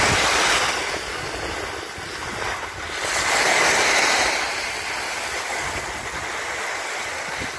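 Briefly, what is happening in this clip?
Small waves breaking and washing up a sandy beach.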